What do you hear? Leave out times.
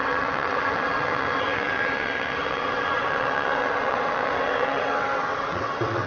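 Handheld hair dryer running steadily, a loud rush of air with a constant motor whine, as it blows thinned acrylic paint across a canvas.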